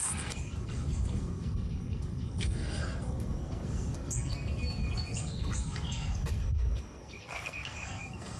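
Small birds chirping now and then over a low rumble; the rumble drops away about seven seconds in.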